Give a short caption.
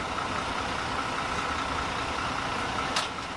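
A truck engine running steadily.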